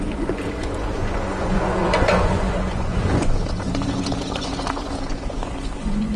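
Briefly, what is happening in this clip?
A wok of water boiling hard on a wood-fired stove, a steady bubbling rumble.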